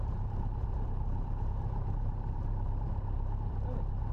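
Cessna light aircraft's single piston engine and propeller running steadily at low taxi power, a constant drone heard from inside the cockpit.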